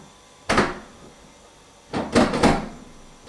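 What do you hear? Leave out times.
A door being handled.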